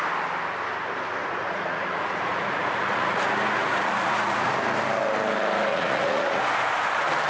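Road traffic driving across the bridge: a steady rush of tyre and engine noise, with the engine hum of a vehicle passing close by coming through plainly from about halfway through.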